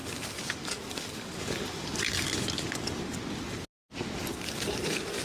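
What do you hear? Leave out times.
Lumps of charcoal clinking and clattering as they are lifted out of a bag and dropped onto a pile, with a plastic bag rustling and crinkling.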